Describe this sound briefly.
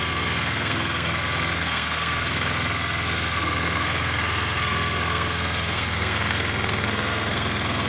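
M7MI interlocking clay brick-making machine running, an even, loud mechanical drone that holds steady without breaks.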